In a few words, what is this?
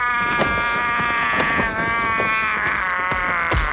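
human voice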